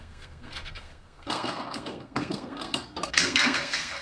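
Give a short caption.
Woodworking sounds.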